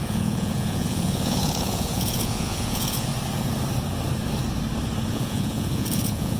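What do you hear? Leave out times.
A long procession of touring and cruiser motorcycles passing along a highway, many engines running together in a steady low drone.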